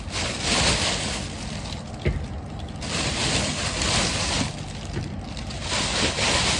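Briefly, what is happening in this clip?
Slow breathing of a drowsy man close to the microphone.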